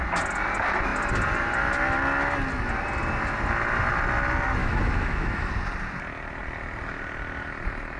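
Yamaha MT15's single-cylinder engine running under way with wind noise. The engine note shifts between about a half and four and a half seconds in, then the sound settles quieter.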